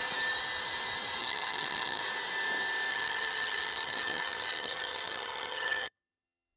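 Robot vacuum cleaner running: a steady whirring hum with a few high whining tones. It cuts off suddenly about five and a half seconds in.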